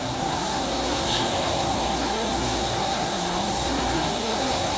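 Refrigeration rack compressors running with a steady mechanical drone and hum.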